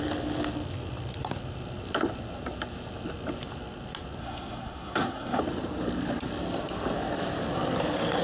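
Scattered sharp clicks at uneven intervals over a faint background hum that fades out about half a second in; the loudest clicks come near the start and just past the middle.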